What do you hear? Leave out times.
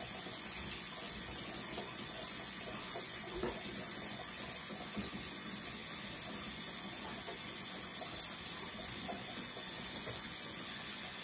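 Kitchen faucet running steadily into a stainless steel sink during dishwashing.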